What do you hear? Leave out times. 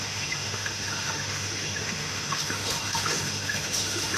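Water running steadily from a kitchen tap into a sink, an even hiss.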